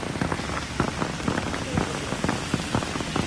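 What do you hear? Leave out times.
Steady rain falling, an even hiss with many separate drops ticking sharply close by.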